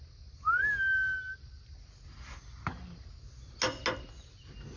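A single clear whistled call, rising briefly and then held on one note for about a second, followed near the end by two sharp clicks in quick succession.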